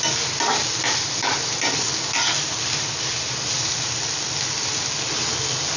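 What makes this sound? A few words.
frying pan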